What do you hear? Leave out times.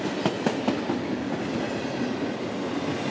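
Double-stack intermodal freight train's well cars rolling past at close range: a steady rumble and clatter of steel wheels on rail.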